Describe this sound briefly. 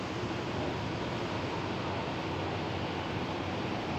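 Buses moving through a bus interchange: a steady wash of engine and ventilation noise.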